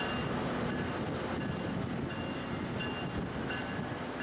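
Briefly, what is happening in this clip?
Tri-Rail commuter train pulling away, its diesel locomotive pushing at the rear, with the engine running and the train noise slowly fading. A bell dings repeatedly throughout.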